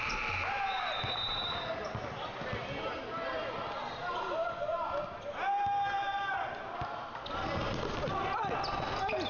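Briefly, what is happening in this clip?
Live basketball game sound in a gym: a basketball bouncing repeatedly on the hardwood court, with players' voices calling out.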